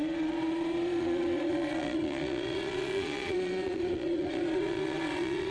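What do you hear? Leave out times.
Onboard sound of a racing sportbike's engine held at high revs, its pitch climbing and falling with throttle and gear changes, with a few sudden shifts in pitch. A steady wind rush runs underneath.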